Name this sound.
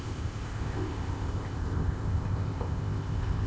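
train horn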